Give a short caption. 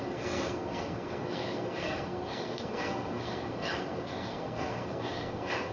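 A woman breathing hard while exercising.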